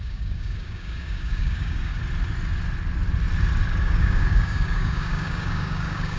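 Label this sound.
utility vehicle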